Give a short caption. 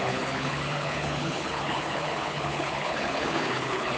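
Vax upright bagless vacuum cleaner running steadily as it is pushed over carpet.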